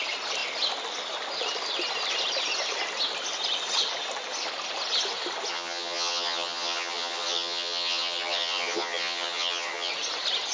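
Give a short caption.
Mutton pieces frying in hot oil in a nonstick pan: a steady, dense sizzle of many small crackles.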